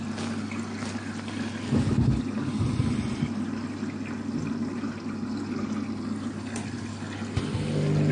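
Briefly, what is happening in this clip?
Candy front-loading washing machine rinsing a load of bedding.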